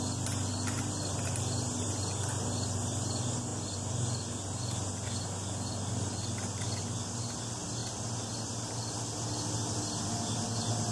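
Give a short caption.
Outdoor insect chorus, crickets or katydids chirping in an even, pulsing rhythm over a low steady hum.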